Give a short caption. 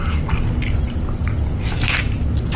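Close-miked chewing of a mouthful of burrito.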